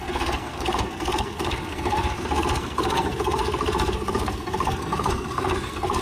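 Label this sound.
tractor engine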